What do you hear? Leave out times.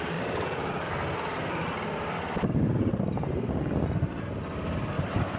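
A paving machine's diesel engine running steadily while its augers spread a soil-and-stone mix.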